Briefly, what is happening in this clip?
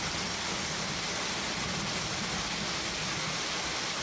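Steady rain falling.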